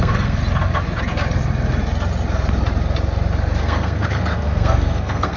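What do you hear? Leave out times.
Heavy diesel machinery engine running steadily, with occasional light knocks.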